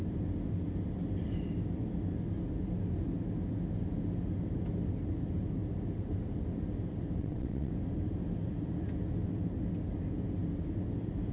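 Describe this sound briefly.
Steady low cabin rumble of an Airbus A321 on its landing approach: engine and airflow noise heard from a window seat over the wing.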